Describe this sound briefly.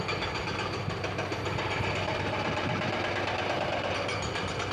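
Heavy demolition machinery running, with rapid, even hammering.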